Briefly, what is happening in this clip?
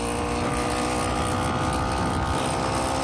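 PK80-type two-stroke motorized-bicycle kit engine running under load as the bike rides along.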